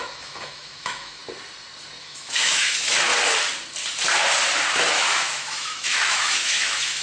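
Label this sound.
water splash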